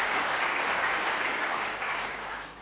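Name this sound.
crowd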